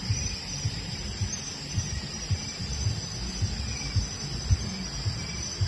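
Irregular low thuds, two or three a second, from a cellphone being carried and handled while walking, over a steady high chorus of night insects.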